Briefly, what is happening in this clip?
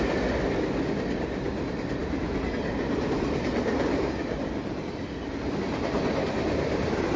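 Freight train boxcars rolling past close by, steel wheels running on the rails in a loud, steady noise that swells and eases a little.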